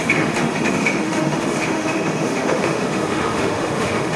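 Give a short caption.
Onion leaf cutting machine running, its electric motor turning the steel roller conveyor: a steady mechanical running noise with a fine, even clatter that holds level throughout.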